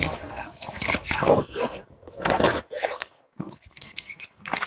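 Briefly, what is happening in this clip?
Bare branches and brush rustling and scraping against a rain jacket as a person pushes through dense shrubs, with twigs cracking and snapping.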